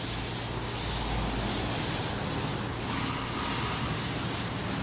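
Chalkboard eraser rubbing across a chalkboard in repeated back-and-forth strokes, wiping off chalk drawings.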